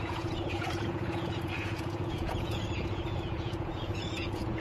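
Small outrigger boat's engine running steadily under way: an even, pulsing drone with a constant hum.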